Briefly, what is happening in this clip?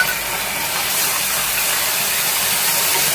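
Soy sauce and chili sauce sizzling in a hot kadhai of fried capsicum, onion and chilies, stirred with a spatula.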